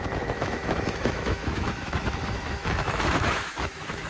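Heavy wind buffeting on the microphone of a skiff at speed, over the rush of water and spray from the hull, with the boat's 2004 Yamaha 200 hp HPDI outboard running under it.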